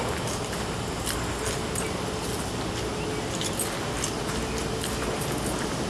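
Footsteps and hand-held camera handling: irregular light clicks and ticks over a steady low rumble.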